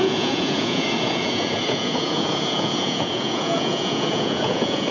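A train running on rails: a steady noise with a faint, continuous high whine above it.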